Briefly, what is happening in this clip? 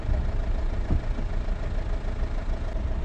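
Engine and road noise of a vehicle driving along a city street, heard from inside it.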